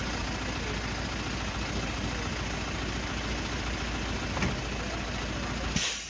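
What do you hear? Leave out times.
Heavy truck and bus engines idling in stopped traffic, a steady low rumble.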